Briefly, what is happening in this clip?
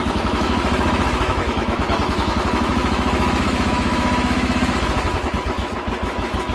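Royal Enfield Classic 350's single-cylinder engine started on the electric self-starter.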